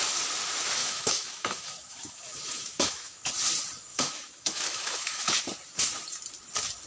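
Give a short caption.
A long-handled blade chopping at the base of a young oil palm.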